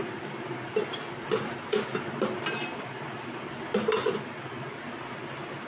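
Wooden spatula knocking and scraping against the aluminium inner pot of an electric cooker. The clacks are scattered, ending in three quick ones about four seconds in, over a steady background hum.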